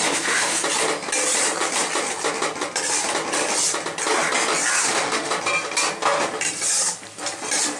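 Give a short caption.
A metal spatula scrapes and stirs a thick mustard and poppy-seed spice paste around a metal kadai, in many quick metal-on-metal scrapes, as the paste is fried down.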